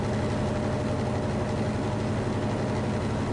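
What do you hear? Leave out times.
Semi truck's diesel engine and tyre noise heard inside the cab while cruising on the highway, steady throughout, with a whine that climbs slowly in pitch as the truck gathers speed.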